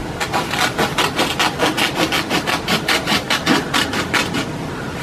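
Scissors cutting a sheet of paper in a quick, even run of snips, about five a second, lasting about four seconds.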